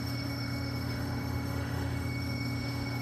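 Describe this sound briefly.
A powered-up 1983 Hurco KM3 CNC mill on a LinuxCNC retrofit gives off a steady electrical hum with several steady whine tones.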